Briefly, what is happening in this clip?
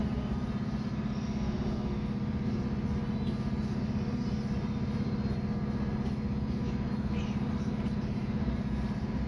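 Inside a LAZ E183A1 trolleybus.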